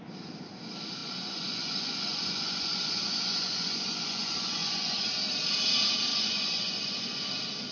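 Pressure of about 35 bar being vented through the exhaust valve of a pneumatic pressure comparator: a steady hiss of escaping gas that swells, is loudest about six seconds in, then dies away near the end as the pressure drops.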